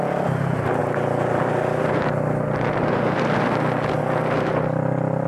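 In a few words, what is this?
motorcycle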